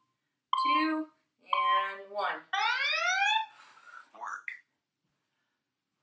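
Workout interval timer giving three short beeps at one pitch, a second apart, mixed with voice-like sounds. It ends in a longer sound that slides upward in pitch.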